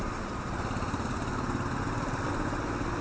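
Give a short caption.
Royal Enfield motorcycle engine running steadily under way.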